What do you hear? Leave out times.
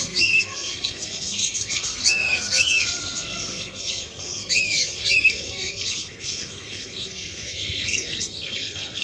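Small birds chirping steadily: many short, quick, arching chirps overlapping one another.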